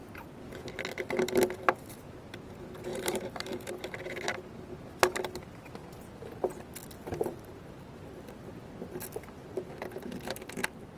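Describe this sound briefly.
Irregular bursts of rustling and scraping from hand work on foil-faced Dynamat sound deadener being fitted and pressed down on a car floor, over a faint steady hum.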